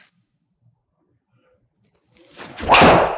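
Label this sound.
golf driver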